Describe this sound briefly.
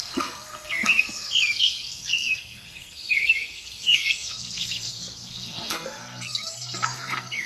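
Many small birds chirping and twittering in quick overlapping calls.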